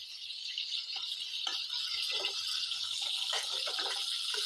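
Chicken pieces sizzling in hot oil in a frying pan as more pieces are dropped in. The sizzle grows steadily louder, with irregular crackles and small taps.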